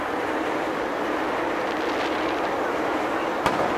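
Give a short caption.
Aerial fireworks shells bursting.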